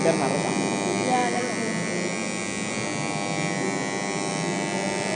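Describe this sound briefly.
Handheld electric engraving pens buzzing steadily as they etch lines into clear acrylic sheets, with faint voices behind.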